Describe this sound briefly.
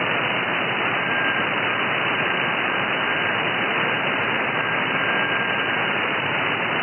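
Shortwave radio static heard in upper-sideband reception.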